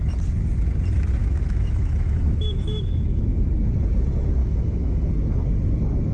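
Motorcycle on the move in traffic: steady engine and wind noise on the rider's microphone, with a short horn beep about two and a half seconds in.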